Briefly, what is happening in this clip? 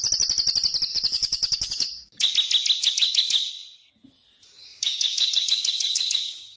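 Songbird calls spliced into a masteran (tutor) recording of 'tembakan kasar': harsh, rapid-fire runs of high chattering notes.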